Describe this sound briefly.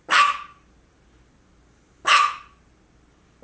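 Small dog barking over and over.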